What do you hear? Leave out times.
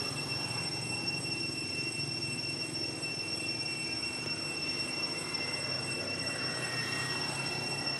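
A steady high-pitched whine holding one pitch without a break, over a low, even rumble of outdoor background noise.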